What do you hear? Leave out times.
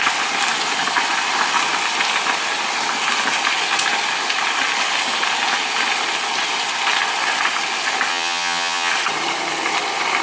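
A pot of broth boiling hard on a gas stove: a steady bubbling and hiss, with a few sharp clicks scattered through it.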